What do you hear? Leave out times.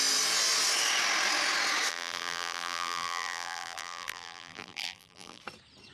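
Electric abrasive chop saw cutting steel, its cut-off disc grinding through the metal with a loud, steady noise.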